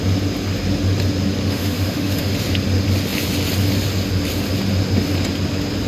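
Steady low hum of the electric blower fans keeping a yard full of Halloween inflatables up, under a constant hiss.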